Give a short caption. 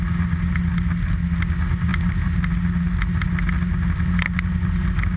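An engine running steadily at a nearly even pitch, with scattered light clicks and rattles over it.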